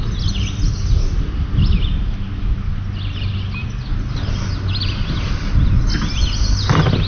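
Birds chirping repeatedly in short calls over a steady low rumble, with a single sharp knock about seven seconds in.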